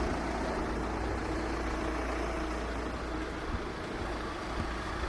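Steady low rumble of a motor vehicle's engine running, heard over street ambience.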